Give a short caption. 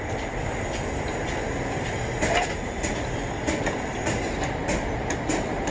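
Tower crane machinery heard from inside the operator's cab as he works the joysticks: a steady mechanical rumble and rattle with scattered light clicks.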